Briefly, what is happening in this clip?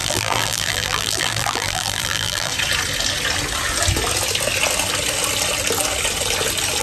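Water running steadily, like a tap filling a basin or tub.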